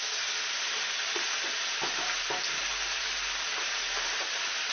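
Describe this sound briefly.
Vegetables frying in oil in a non-stick pan, a steady sizzle, as boiled pasta is tipped in and stirred through with a wooden spatula. A few light knocks of the spatula and bowl against the pan.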